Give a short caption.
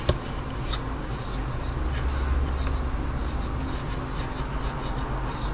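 Hands handling the parts of an opened Apple Disk II floppy drive mechanism: light rubbing and scattered small clicks as parts are pressed and fitted into place.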